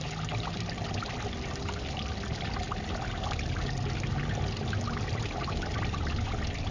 teltow, marktplatz: brunnen - the city, the country & me: fountain
the city, the country & me: october 1, 2011
Teltow, Germany